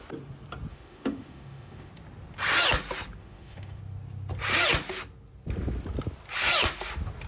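Makita cordless nail gun firing three times, about two seconds apart, each shot a short burst that builds and cuts off sharply, fastening a brass pipe fitting to a timber stud. Light handling clicks come between the shots.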